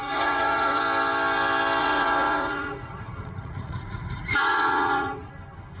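EMD MP15DC diesel switcher's multi-chime air horn sounding a long blast of about three seconds, then a short blast about four and a half seconds in, the long-short part of a grade-crossing signal. The diesel engine's rumble runs underneath and grows louder around the short blast.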